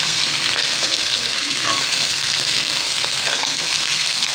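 Chopped onions sizzling steadily in hot oil in an aluminium kadai, with a few faint clicks of a metal slotted spatula against the pan.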